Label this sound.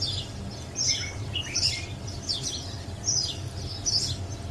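birds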